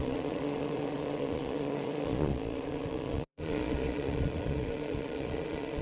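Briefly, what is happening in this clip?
Electric fuel transfer pump on a farm fuel tank running with a steady hum.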